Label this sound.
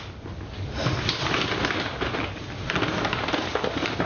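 cat litter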